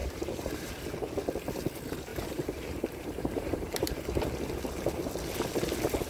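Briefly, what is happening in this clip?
Bicycle tyres rolling over a dirt and gravel road, with wind noise on the handlebar camera's microphone.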